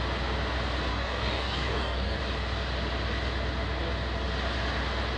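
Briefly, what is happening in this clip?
Fire engine's engine and pump running steadily while pumping water onto the fire, a constant low drone under an even hiss.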